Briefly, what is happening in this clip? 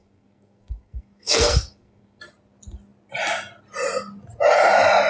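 A man breathing out hard in about six short, hissing bursts.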